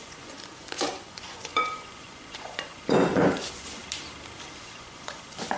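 Spatula tapping and scraping against a glass mixing bowl during folding: scattered light clicks, a brief glassy ring about one and a half seconds in, and two louder knocks about three seconds in.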